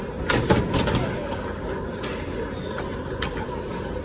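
Skateboard on a wooden ramp box: a sharp clack of the board hitting down about half a second in, then a steady rumble of urethane wheels rolling on concrete, with a few lighter knocks.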